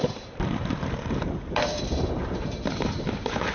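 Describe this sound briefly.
Skateboard rolling over brick paving, its wheels clattering on the joints.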